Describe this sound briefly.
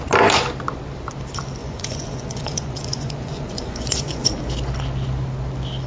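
Small plastic toy and wrapper being handled.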